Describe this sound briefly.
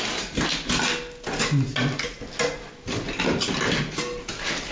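A metal hand tool scraping and chipping old plaster off a stone wall.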